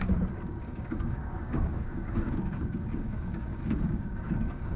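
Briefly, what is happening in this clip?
Running noise inside the cab of a Yamaman Yukarigaoka Line rubber-tyred people mover cruising along its concrete guideway: a steady low rumble with a few short clicks and rattles.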